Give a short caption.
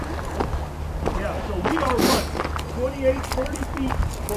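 Footsteps crunching irregularly on loose gravel and cobbles, with faint, distant voices of a group talking.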